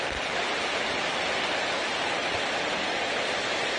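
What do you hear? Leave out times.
A river running: a steady rush of flowing water.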